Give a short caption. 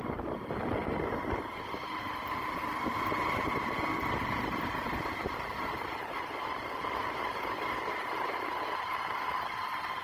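Motorcycle on the move, heard from the pillion seat: a steady engine hum with a faint high whine, mixed with road and air noise and a few brief knocks.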